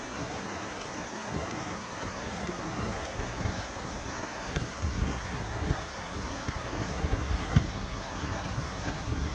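Shallow river rushing over stones, a steady rush of water, with wind buffeting the microphone from about halfway in.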